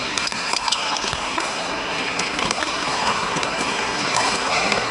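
Scattered sharp pocks of pickleball paddles striking hard plastic balls from several courts at once, mixed with short squeaks of sneakers on the hardwood floor.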